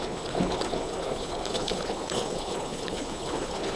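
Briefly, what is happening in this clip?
Heavy rain pouring down onto wet, flooded asphalt, a steady dense hiss of falling water, broken by a few sharp single taps.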